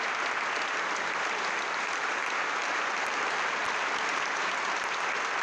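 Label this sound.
audience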